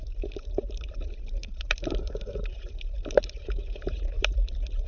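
Water bubbling and gurgling, with many irregular small pops and clicks over a low steady hum.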